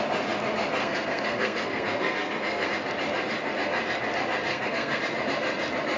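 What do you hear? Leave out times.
O scale model trains running on the layout track: a steady, even rolling noise from the wheels and motors, with no pauses.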